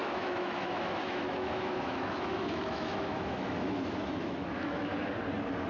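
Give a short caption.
Engines of several dirt-track racing pickup trucks running hard around the oval, a steady loud drone whose pitch wavers up and down as the trucks accelerate and lift.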